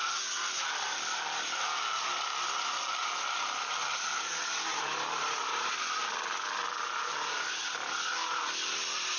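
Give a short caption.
Corded handheld electric disc sander running steadily, its pad grinding against peeling pool plaster to sand it down before patching.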